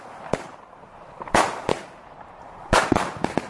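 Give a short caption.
Aerial fireworks display.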